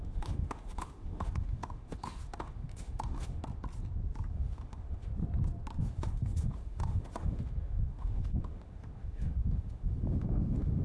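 One-wall handball rally: a rubber handball slapped by hand and smacking off a concrete wall, with sneakers scuffing and running on the concrete court. The sharp hits come irregularly throughout.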